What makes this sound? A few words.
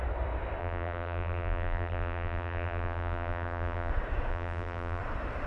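jet engine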